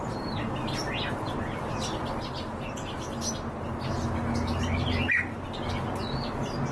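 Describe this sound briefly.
Pet birds chirping and twittering steadily in many short high calls.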